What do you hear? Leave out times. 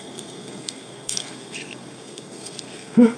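Scattered small clicks and rustles of a 1:64 die-cast toy car being worked free by hand from the tape and rubber band holding it in its cardboard packaging insert.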